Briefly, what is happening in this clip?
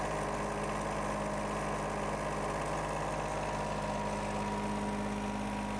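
Denyo DPS-50SSB soundproofed diesel-engine screw air compressor running steadily, an even, unchanging engine hum.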